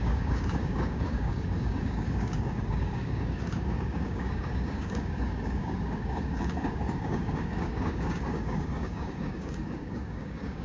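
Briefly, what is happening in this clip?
Covered grain hopper cars of a BNSF freight train rolling past: a steady rumble of steel wheels on rail.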